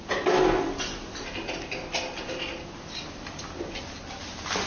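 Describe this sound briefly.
Metal parts of a carousel screen printing press clanking as its steel arms, brackets and clamps are handled and adjusted by hand.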